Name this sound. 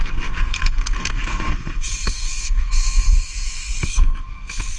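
spray can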